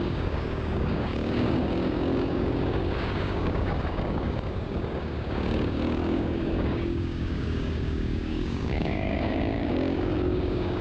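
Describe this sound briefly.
KTM 500 dirt bike's single-cylinder four-stroke engine running under way, its pitch climbing and dropping several times as the throttle opens and closes, with heavy wind noise on the microphone.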